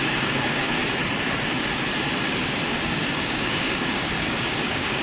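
Hot air rework gun blowing a steady hiss of air, preheating a thick graphics card circuit board before desoldering its power connector.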